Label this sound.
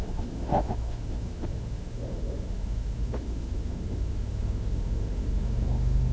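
car engine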